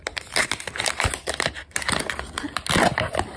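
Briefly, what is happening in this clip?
A small clear plastic packet crinkling and rustling as it is pulled open past its tape.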